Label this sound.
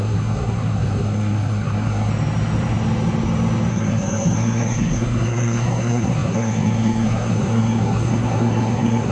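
diesel truck engine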